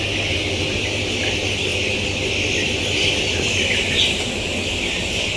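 Steady massed chatter of many caged brown hens, with a few sharper chirps about three and a half seconds in, over a steady low hum.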